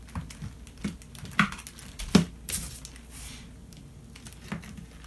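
Irregular clicks and knocks of a screwdriver and cutters working at the plastic housing of a Samsung printer toner cartridge, the sharpest knock a little under two and a half seconds in. The plastic sheet under it rustles briefly in the middle.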